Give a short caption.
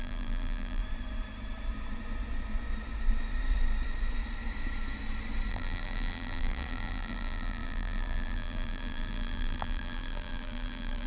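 Triumph Tiger 800's three-cylinder engine running as the motorcycle is ridden. Its whine rises and falls slowly with throttle and speed, over a steady low rumble.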